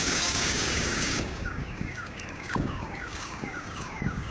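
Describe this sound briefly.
Shock wave from the Chelyabinsk meteor airburst.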